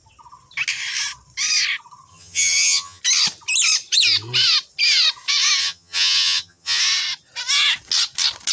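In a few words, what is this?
shama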